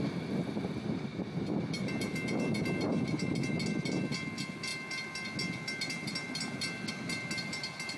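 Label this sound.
crossing bell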